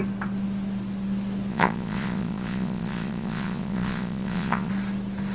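Hands pressing and smoothing rolled-out pizza dough on a floured pastry mat: soft, even rubbing strokes, a few a second, after a knock about one and a half seconds in as the wooden rolling pin is set down. A steady low hum runs underneath.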